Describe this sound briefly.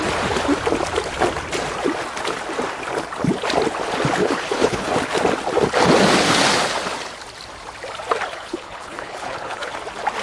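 Swimmers splashing in the sea, with surf washing against a beach and many small splashes.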